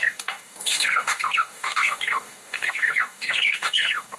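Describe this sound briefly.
Male budgerigar warbling and chattering in quick runs of notes, with short pauses between bursts.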